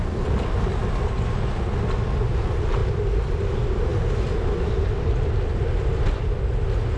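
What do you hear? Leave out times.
Wind buffeting the microphone of a bicycle-mounted camera while riding, over a steady rumble of tyres on the road and city traffic.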